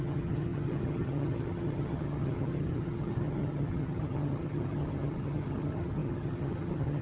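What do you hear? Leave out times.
Steady road and engine noise of a car cruising on a freeway: a continuous low rumble.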